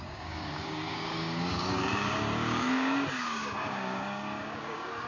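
Rally car engine accelerating hard past the spectators, its revs rising as it comes closer and loudest about three seconds in. The pitch then drops sharply, as on a gear change or a lift off the throttle, before the revs climb again.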